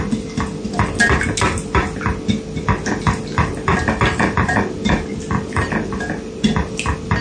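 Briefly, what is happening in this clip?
Whisk beating a thick yogurt marinade in a glass bowl.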